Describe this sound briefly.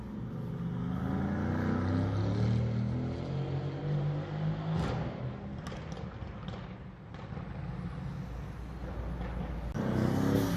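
The Mercedes-AMG GT C Roadster's twin-turbo V8 exhaust accelerates in several pulls.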